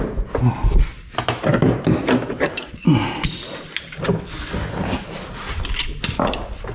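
Scuffling with irregular clicks and knocks as a person crawls under a tractor and handles tools.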